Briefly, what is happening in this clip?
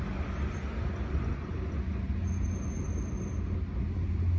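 Steady road noise of a car driving along a city street: a low engine and tyre rumble, with other traffic going by.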